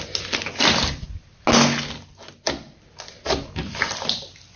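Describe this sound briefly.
Crunchy slime being squeezed and kneaded by hand, giving an irregular run of crunching crackles, with a few louder snaps.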